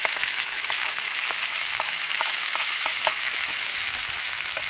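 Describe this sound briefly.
Tire şiş köfte and chopped tomatoes sizzling loudly in a steel pan over a wood fire.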